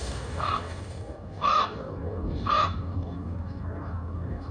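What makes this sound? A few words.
goose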